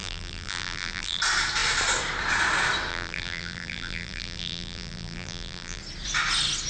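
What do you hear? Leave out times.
Many small birds chirping and trilling together in the morning, over a steady low rumble.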